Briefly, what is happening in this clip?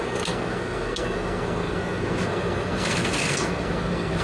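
Industrial sewing machine running and stitching through fabric.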